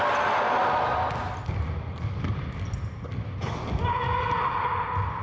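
A basketball bouncing off a hardwood gym floor, a few sharp knocks, with voices and gym noise louder at first and a steady high tone from about four seconds in.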